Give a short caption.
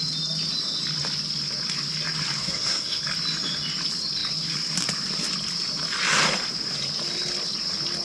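Insects droning steadily in a high, even tone.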